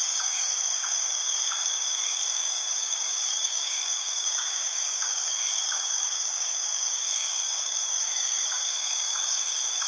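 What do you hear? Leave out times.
Steady chorus of crickets and other insects, a continuous high-pitched trilling.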